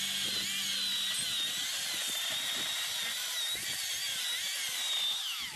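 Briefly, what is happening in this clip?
Corded Portland electric chainsaw with a 3/8 low-profile chain cutting lengthwise along a small black walnut log: a steady, slightly wavering high motor whine with the chain's cutting noise.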